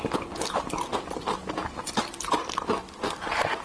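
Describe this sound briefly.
Close-miked crunching and chewing of crumbly frozen ice eaten by the spoonful. It is a dense, continuous crackle, with two eaters' crunching layered together.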